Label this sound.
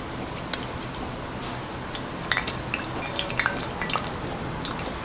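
frying oil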